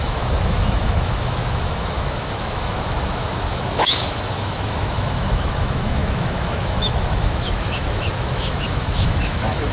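A single sharp crack of a driver striking a golf ball off the tee, about three and a half seconds in, over a steady low rumble of background noise.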